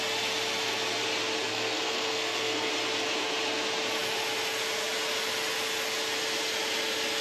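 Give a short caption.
A Henry vacuum cleaner and the motor-driven disc of a home-made scarfing machine running together without a break, the vacuum holding a sheet of thin aircraft plywood down while the disc cuts a fine scarf along its edge. A steady whine sits over a dense hiss.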